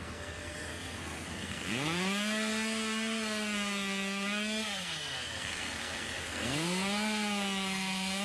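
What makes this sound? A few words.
chainsaw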